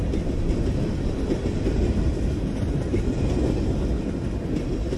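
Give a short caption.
Freight train cars, tank cars and covered hoppers, rolling past close by: a steady wheel-on-rail rumble full of rapid small knocks from the wheels passing over the track.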